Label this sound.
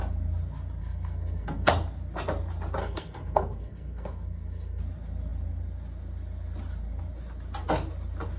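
hand tools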